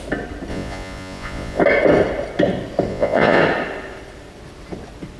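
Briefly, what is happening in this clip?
Metal clanks and clinks as a Can-Am Maverick X3's secondary clutch is fitted onto its shaft by hand.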